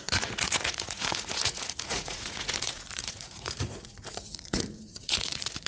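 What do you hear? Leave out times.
Hands crushing and crumbling chunks of Plain Jane gym chalk.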